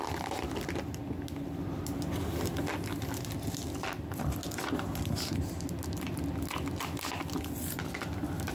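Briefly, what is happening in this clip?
Letter opener scraping and prying at a tightly taped package, with crinkling of the tape and wrapping as gloved hands turn and work it. Irregular scratches and small clicks go on throughout.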